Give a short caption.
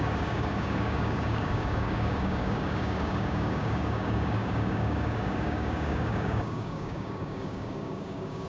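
Vehicle engines running.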